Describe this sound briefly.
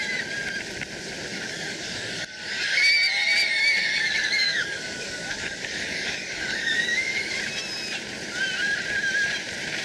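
Roller coaster ride on the Furius Baco hydraulic launch coaster: a loud, steady rush of wind and train noise that starts suddenly.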